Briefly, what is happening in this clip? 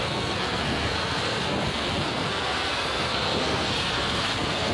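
Muddy flash-flood torrent rushing and churning over rocks: a loud, steady rush of water.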